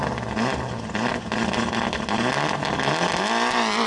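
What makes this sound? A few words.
rally car engine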